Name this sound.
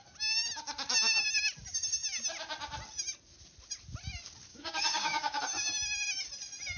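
goat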